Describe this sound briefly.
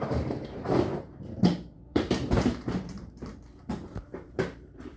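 Handling noise: a scattered string of short knocks, clicks and rustles as a small handheld ghost-hunting device (an Ovilus 5) is handled and set down on a concrete floor.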